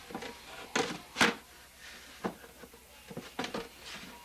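Plywood panel knocking and bumping against the boat's wooden framing as it is shifted and pressed into place: a series of sharp wooden knocks, the loudest about one and a half seconds in.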